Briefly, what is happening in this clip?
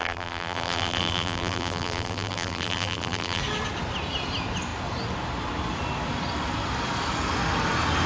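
Outdoor ambience.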